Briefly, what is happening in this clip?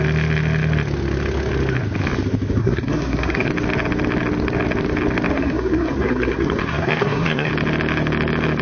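ATV engine running continuously.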